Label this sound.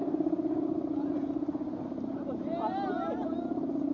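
kite hummer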